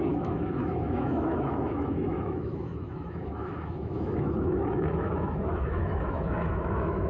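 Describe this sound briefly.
Fighter jet's engine noise as it flies high overhead.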